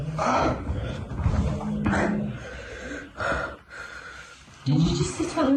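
A man breathing hard through the burn of a superhot chilli: three forceful breaths, about a second and a half apart, with a low hum between them. His voice starts up near the end.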